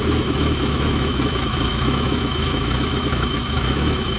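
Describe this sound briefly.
Turbocharged Honda B18 four-cylinder engine running steadily at idle on its first start-up after the build, the idle set a little low.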